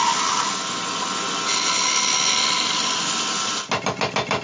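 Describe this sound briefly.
A band saw cutting through a wooden board runs steadily.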